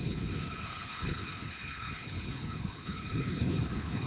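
F-35 Lightning II jet engine (Pratt & Whitney F135) running: a fluttering low rumble under a steady high-pitched turbine whine.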